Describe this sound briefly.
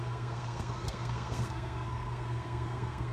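Steady low mechanical hum, with a few faint clicks and rubbing sounds from a phone being handled.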